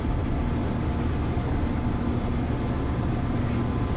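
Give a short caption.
Cabin sound of a diesel railcar running along the line.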